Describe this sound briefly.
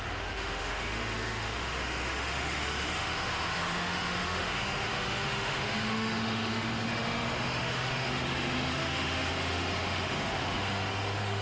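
Lorry driving, heard from a camera mounted under its chassis.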